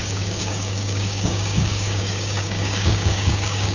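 An egg frying in hot oil in a nonstick pan, sizzling steadily while a spatula breaks it up and stirs it, with a few soft scrapes. A low steady hum sits underneath.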